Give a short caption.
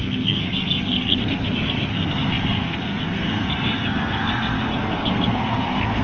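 Rural outdoor ambience: a steady low wind rumble with a dense, continuous chatter of faint high-pitched chirps.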